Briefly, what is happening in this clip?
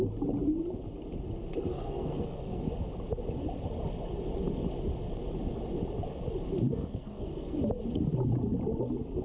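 Muffled underwater sound of a swimming pool picked up by a camera held below the surface: a steady low rumble with gurgling bubbles and wavering low sounds, almost nothing high-pitched.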